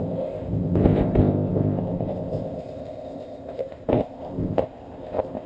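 Freebord rolling and carving over skatepark concrete: its wheels give a rough, steady rumble that swells about a second in. A few sharp clicks come in the second half.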